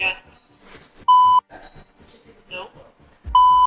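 Two short, steady censor bleeps, each about a third of a second long and about two seconds apart, laid over the dialogue.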